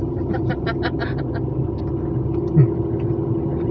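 Steady drone of a moving car heard from inside the cabin, engine and road noise. Short faint vocal sounds come through it in the first half.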